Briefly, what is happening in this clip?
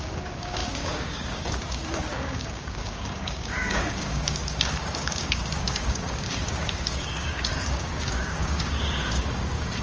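Outdoor ambience on a walk.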